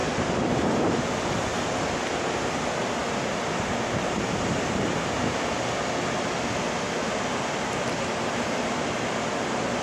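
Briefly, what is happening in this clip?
Steady rushing hum of a 787 series electric train standing at the platform, its cooling blowers and air conditioning running.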